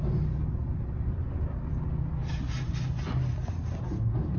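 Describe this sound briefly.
Heard from inside a car's cabin in a tunnel car wash: a steady low rumble.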